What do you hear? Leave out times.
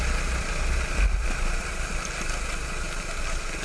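Go-kart engine from on board the kart.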